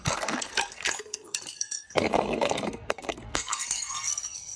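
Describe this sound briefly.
Glass jars and bottles tumbling down concrete steps.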